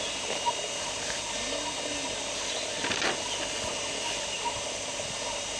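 Steady outdoor background hiss with faint high steady tones, broken about two and a half seconds in by one short, noisy burst.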